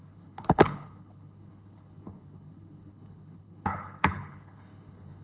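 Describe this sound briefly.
About half a dozen sharp knocks and thuds of a kitchen knife against a wooden chopping board and of fruit pieces and a plastic tub being handled.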